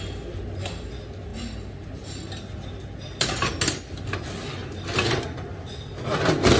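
Metal clinking of a wrench and steel bolts against a turbocharger housing while it is fastened together by hand. Three clusters of clinks come about halfway through, a little later, and loudest near the end, over a steady low hum.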